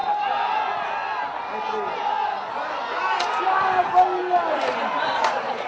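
Men's voices at a football ground shouting and calling over one another, with no commentary. A few sharp knocks are heard about three and a half to five and a half seconds in.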